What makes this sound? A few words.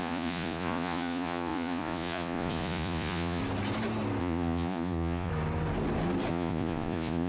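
race car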